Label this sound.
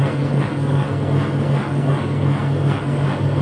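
motor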